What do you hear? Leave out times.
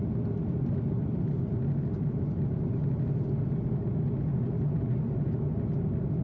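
Steady in-flight cabin noise of an Airbus A330-900neo: an even, low rumble of its Rolls-Royce Trent 7000 engines and the airflow around the fuselage, heard from inside the cabin.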